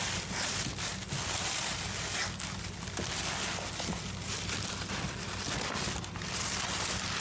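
Tissue paper rustling and crinkling in irregular bursts as a dog noses and paws through gift wrapping, with a few short sharp crackles.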